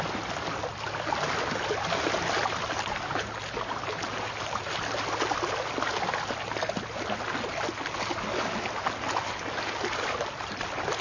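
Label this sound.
waves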